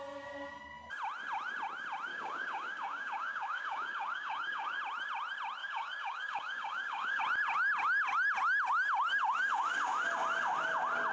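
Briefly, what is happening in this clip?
Fire truck sirens from passing apparatus.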